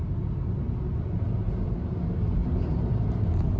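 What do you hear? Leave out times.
Steady low rumble of road and engine noise inside a Honda City sedan's cabin as the car picks up speed on a highway.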